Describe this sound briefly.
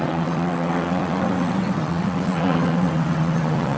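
Steady road traffic.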